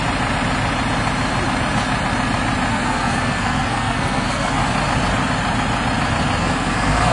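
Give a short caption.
Two big six-cylinder farm tractor diesels, a Massey Ferguson 7618 and a Claas Arion 540 (one of them straight-piped), running steadily while chained together to pull a stuck tractor and trailer out of mud.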